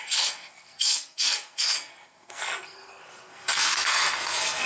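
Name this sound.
aerosol spray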